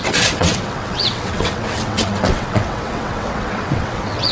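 Scattered sharp wooden knocks and clatters from the trailer's wooden end wall and framing being kicked and worked loose, loudest about half a second in. A small bird chirps three times.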